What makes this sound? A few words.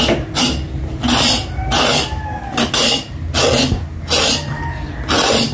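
knife peeling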